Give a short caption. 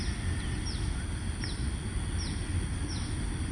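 Outdoor ambience.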